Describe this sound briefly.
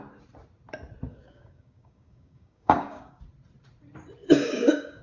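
A teenage boy coughing and gagging over a bowl in four sudden bursts after a mouthful of a disgusting drink mixture; the third burst is the longest.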